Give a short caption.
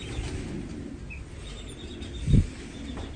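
Caged domestic pigeons cooing softly, with several quick runs of high chirping calls.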